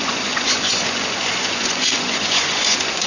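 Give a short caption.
Small craft scissors snipping paper, fussy-cutting closely around a printed image: faint, short snips at an irregular pace.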